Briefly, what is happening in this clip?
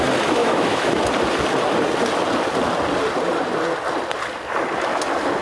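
A retriever bounding and splashing through shallow flood water, a steady loud churn of splashing as it goes out for a downed duck.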